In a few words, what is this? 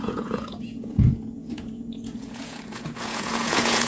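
plastic packaging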